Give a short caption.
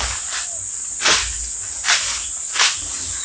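Insects in the forest make a steady, high-pitched drone.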